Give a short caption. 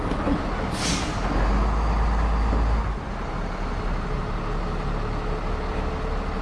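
Rollback tow truck running while its hydraulic bed tilts and slides down to the ground.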